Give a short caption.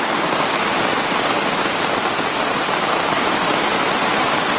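Heavy rain falling steadily on wet concrete and surrounding vegetation, a constant even hiss of drops.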